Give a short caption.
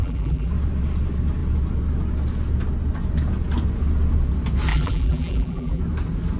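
Bus engine running with a steady low rumble.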